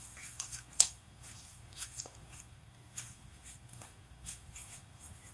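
Glossy purple slime being squeezed, folded and stretched by hand, giving sticky clicks, pops and crackles. A sharp pop right at the start is the loudest, and the crackles grow sparser and fainter toward the end.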